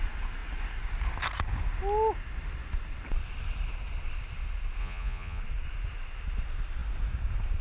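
Wind rumbling on a cased GoPro's microphone, with surf washing behind it. Two sharp knocks, about one and a half seconds in and near the end, and a brief call about two seconds in.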